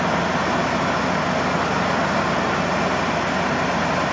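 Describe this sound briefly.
Chevrolet Astro van engine idling, heard up close at the engine bay.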